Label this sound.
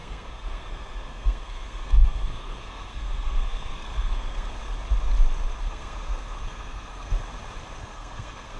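stream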